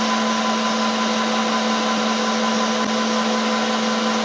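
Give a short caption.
Milling machine spindle running steadily with a constant hum while a 5 mm carbide endmill feeds down into a sheared bolt in the cylinder head.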